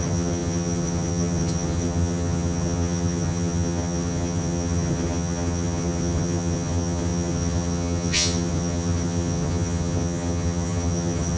Lagoinha do Leste, Florianópolis, Santa Catarina, Brazil - Camping Night Sound from Lagoinha do Leste beach
Right before a stormy night comes, I recorded this sound while layed down to sleep, it was calm and quiet.
recorded with a ZoomH1
Região Sul, Brasil